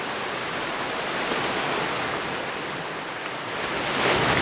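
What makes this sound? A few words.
ocean waves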